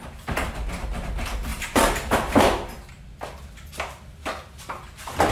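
Doorknobs grabbed and doors rattled in quick succession, with high-heeled footsteps on a wooden floor; the loudest run of rattling knocks comes about one and a half to two and a half seconds in.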